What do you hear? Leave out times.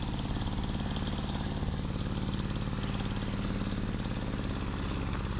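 Small engine of a homemade mini-tractor running steadily under load while it pulls a mouldboard plow through turf.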